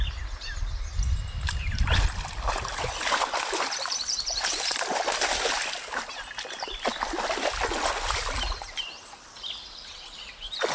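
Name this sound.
wind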